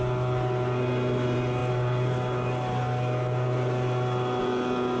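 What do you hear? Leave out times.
Handheld leaf blower running at a steady speed, a constant pitch with no let-up, blowing loose moss and pine needles off a shingle roof.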